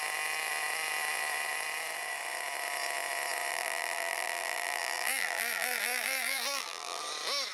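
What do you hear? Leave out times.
Small nitro RC car engine idling steadily for most of the stretch.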